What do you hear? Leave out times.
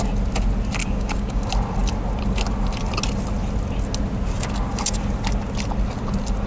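Golden retriever licking and biting at a soft-serve ice cream cone.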